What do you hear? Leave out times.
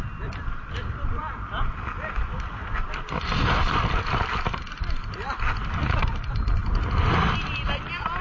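Voices talking, with irregular bumps and rubbing of handling noise close to the microphone.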